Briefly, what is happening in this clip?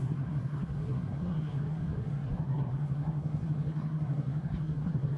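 Steady running noise inside the cabin of a Tohoku Shinkansen Hayabusa train in motion: an even, low rumble from wheels and track that holds at the same level throughout.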